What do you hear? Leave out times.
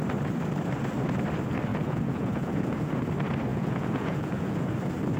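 Steady wind rush buffeting the microphone of a camera on a moving motorcycle, loud and even throughout.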